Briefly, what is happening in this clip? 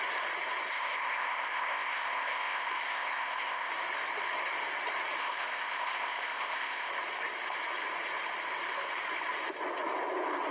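Steady rain falling.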